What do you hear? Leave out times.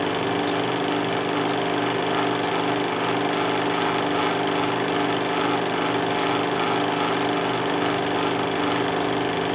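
16mm film projector running: a steady, fast mechanical clatter over a constant motor hum.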